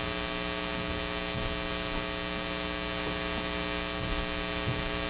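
Steady electrical mains hum with many evenly spaced overtones, picked up by the audio system in a pause with no speech.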